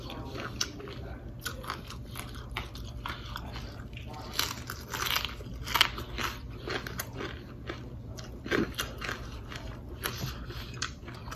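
Close-up chewing of crispy fried taro-and-shrimp fritters with lettuce: a run of irregular crisp crunches, thickest about halfway through.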